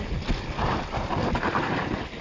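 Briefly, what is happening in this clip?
Mountain bike rolling down a bumpy, muddy dirt trail: tyres on dirt, the bike rattling and knocking over bumps, with wind buffeting the microphone.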